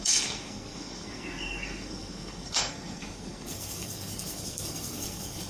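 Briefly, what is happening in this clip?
A stainless steel cooking pot and utensils being handled: a few sharp metal clinks.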